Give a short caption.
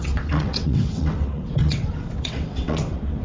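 Close-up eating sounds.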